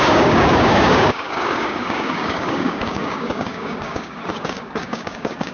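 BM-21 Grad multiple rocket launchers firing a salvo: a loud, continuous rushing roar of the rockets leaving the tubes that breaks off abruptly about a second in, then a quieter rushing noise laced with many sharp cracks that come faster toward the end.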